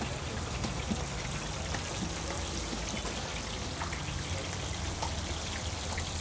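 Kebab patties deep-frying in oil in a large shallow pan: a steady sizzle with small scattered pops, over a low rumble.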